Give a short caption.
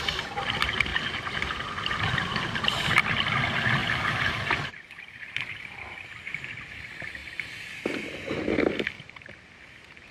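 Underwater sound from diving footage: a rushing, water-borne noise that swells and fades in long stretches.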